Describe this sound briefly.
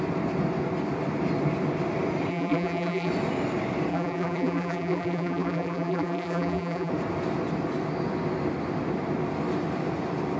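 Inside a moving electric passenger train: the steady rumble of wheels on the rails.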